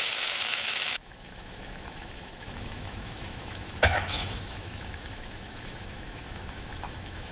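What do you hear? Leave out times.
Smoked sausage slices frying in oil in a pan.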